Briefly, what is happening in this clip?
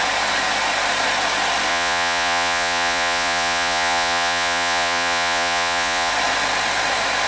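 Hair dryer running continuously, a steady even blowing hiss with a faint motor whine and no changes in speed.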